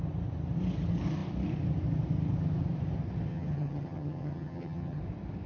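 Steady low mechanical hum of background noise, even throughout with no single event standing out.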